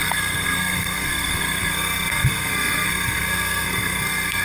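Steady mechanical hum and drone of an electrofishing boat's motors running, with a few faint knocks about halfway through and near the end.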